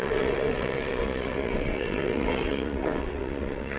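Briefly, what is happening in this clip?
Classic SIG/BBC/Sécheron Be 4/4 metre-gauge electric railcar running past and away over the track.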